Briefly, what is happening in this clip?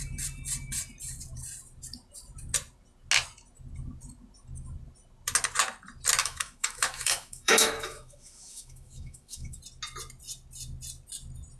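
Irregular metallic clicks and taps of a hand spanner working the carburettor mounting nuts loose on a petrol generator's engine.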